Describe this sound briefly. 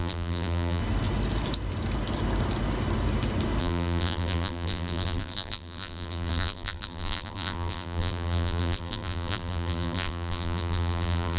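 European hedgehogs crunching and chewing dry food, a dense run of small irregular clicks and crackles over a steady low rumble.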